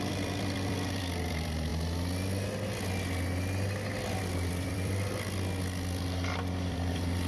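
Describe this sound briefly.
Vermeer stump grinder's engine running under load as its cutter wheel grinds into a tree stump. The engine note repeatedly sags and recovers as the cutter bites into the wood.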